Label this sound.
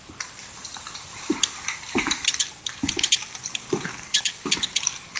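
footsteps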